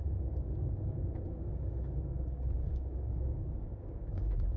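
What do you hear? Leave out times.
Steady low rumble of a car's engine and tyres heard from inside the cabin while driving through town streets, with a few faint clicks and rattles.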